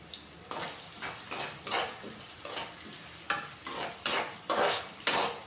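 Metal perforated ladle stirring and scraping against a kadai of frying onions, seeds and curry leaves: a run of irregular scrapes starting about half a second in, the loudest near the end.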